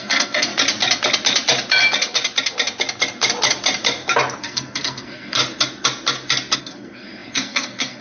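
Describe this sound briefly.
Metal wire whisk beating eggs by hand in a glass bowl: rapid, rhythmic clicking of the wires against the glass, stopping briefly a few times.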